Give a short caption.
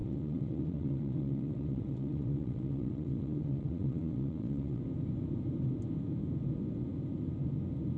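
Jet airliner cabin noise in flight: a steady low rumble and rush of the engines and airflow heard inside the cabin, with a few faint steady whining tones above it.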